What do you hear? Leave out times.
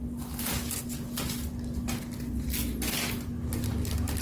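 Crinkling of the toy ornithopter's printed wings and irregular small clicks of its plastic frame parts as it is handled and put together by hand.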